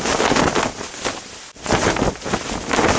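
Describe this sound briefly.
A cloth flag flapping in the wind.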